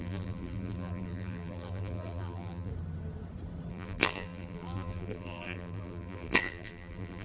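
Two hits of a metal baseball bat on a ball, a little over two seconds apart, each a sharp crack with a ringing ping; the second rings longer.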